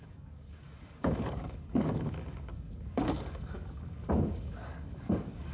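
Heavy boots on a wooden ladder and deck boards: five slow thuds about a second apart, each with a short ring, over a steady low rumble.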